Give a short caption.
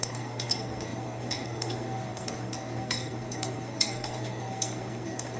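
Metal spoon clinking and scraping against a small glass bowl: a string of light, irregular clicks over a faint steady hum.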